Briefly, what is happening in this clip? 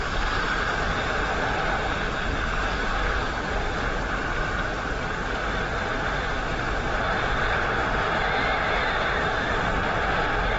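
Skis sliding over packed, tracked snow.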